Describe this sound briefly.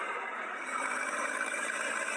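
Tractor engine running steadily, thin-sounding with no deep rumble.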